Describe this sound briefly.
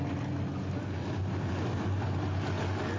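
Semi-late model stock car V8 engines running steadily, a loud continuous engine sound from several cars circling a dirt oval.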